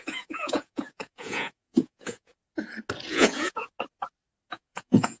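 Hard laughter in many short, breathy bursts, with a louder voiced laugh about three seconds in.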